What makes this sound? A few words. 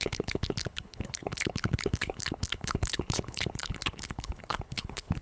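mouth sounds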